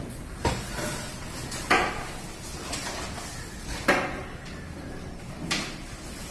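A large black plastic sheet being handled and shifted on a desk: several sharp knocks, about one every second or two, with rustling between them.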